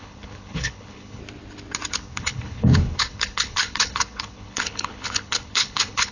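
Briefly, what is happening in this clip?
Scattered small clicks of handling.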